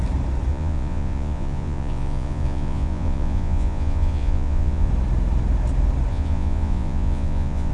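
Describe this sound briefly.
Train running at speed from inside the coach: rushing wheel-and-rail noise with rapid clicks.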